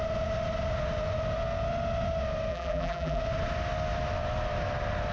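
Small FPV quadcopter's brushless motors whining at a near-steady pitch, heard close up from the onboard camera. Low wind rumble on the microphone sits underneath.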